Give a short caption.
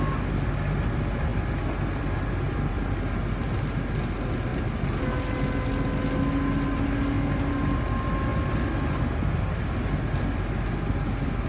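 Škoda 14Tr08/6 trolleybus running along the road, heard from the front of the passenger area: a steady road and running rumble with electric whines that drift in pitch as the speed changes.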